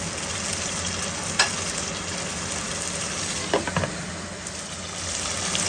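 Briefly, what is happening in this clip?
Potatoes and peas sizzling in a tomato masala gravy in a non-stick pot, a steady frying hiss. A few short knocks from the spatula stirring against the pot.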